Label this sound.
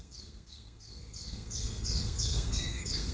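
bird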